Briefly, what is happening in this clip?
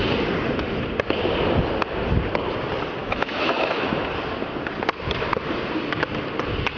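Ice hockey play: skates scraping the ice under a steady rush of noise, with frequent sharp clacks of sticks and puck on the ice.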